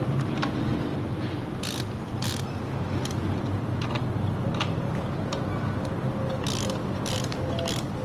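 Small hand ratchet clicking in irregular strokes as it turns out the bolts holding the plastic thermostat housing.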